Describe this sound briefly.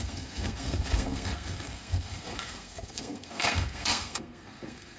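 Sponge cloth rubbing over a stainless-steel sink drainboard.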